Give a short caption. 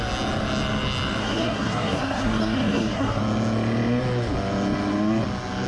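Two small pit bike engines running together at speed, mostly holding a steady pitch.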